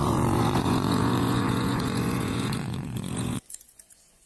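Dirt bike engine running close by with a steady, slightly wavering pitch, cutting off suddenly about three and a half seconds in.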